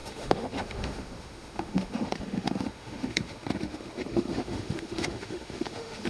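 Dash cam power cable being pushed by hand into the gap between plastic centre console trim and carpet. Irregular small clicks, taps and rustling as the cable and fingers rub and knock against the plastic and carpet.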